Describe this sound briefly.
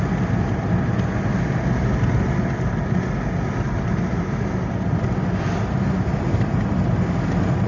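Steady road and engine noise inside the cabin of a car cruising on a highway.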